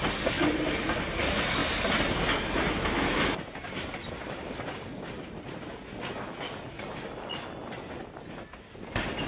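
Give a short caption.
Freight train rolling slowly past close by: the cars' wheels clicking and clanking over the rail joints, with a low rumble from the diesel locomotives that swells and fades.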